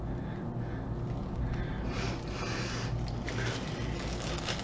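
Soft rustling as a sheer organza drawstring bag holding a jewelry card is handled and opened, heaviest about two to three seconds in, over a steady low hum.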